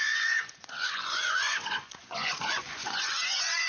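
Feral hog squealing loudly, in long high-pitched wavering squeals that break off briefly about a second in and again about two seconds in, as catch dogs hold it.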